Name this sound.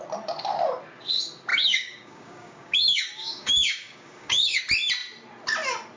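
parrot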